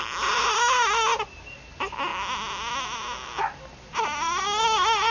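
A four-week-old baby boy crying in three long wails, each broken off by a short breath, the middle one rougher and hoarser than the others.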